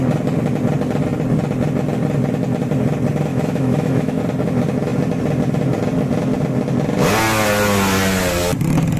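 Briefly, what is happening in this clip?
Drag-race underbone motorcycle with a 200cc engine and open racing exhaust, running loud and being revved.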